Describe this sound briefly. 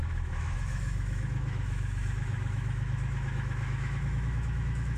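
Unimog 406's six-cylinder diesel engine running steadily while driving, heard loud from inside the cab.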